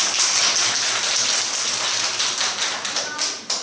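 A class of schoolchildren applauding: a dense burst of clapping that starts suddenly and dies away after about three and a half seconds.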